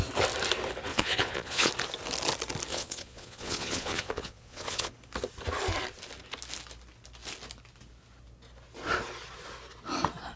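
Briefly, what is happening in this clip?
Clear plastic sleeve crinkling and rustling in irregular bursts as hands pull a plaque out of it and handle a cardboard box, with a few sharp knocks.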